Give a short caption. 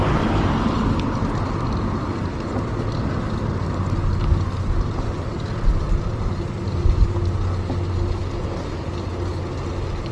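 Steady low rumble of tyres on the road and wind while riding an early-1990s Bianchi Alante mountain bike.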